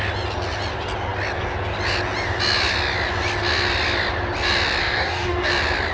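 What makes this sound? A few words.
gull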